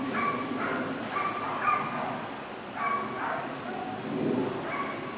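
Dog giving a series of short, high-pitched yips and whines.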